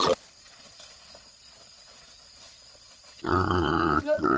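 Pig squealing: a short sharp squeal at the very start, then a longer, louder, wavering squeal lasting over a second near the end.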